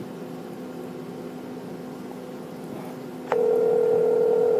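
Telephone ringback tone through a phone's speaker: a single steady ring about two seconds long, starting about two-thirds of the way in, while the dialled number rings out at the far end. A faint low hum lies under the rest.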